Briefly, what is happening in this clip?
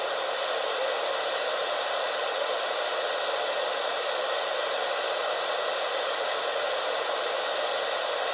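A steady, even rushing hiss that does not change.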